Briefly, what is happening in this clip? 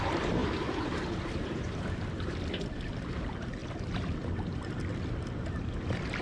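Wind buffeting the microphone and surf washing against the jetty, a steady rushing noise with scattered faint clicks and knocks.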